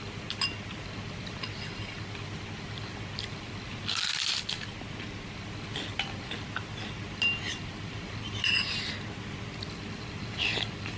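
Metal spoon and chopsticks clinking against a ceramic bowl while eating instant noodle soup, with a longer noisy slurp of noodles about halfway through and another near the end.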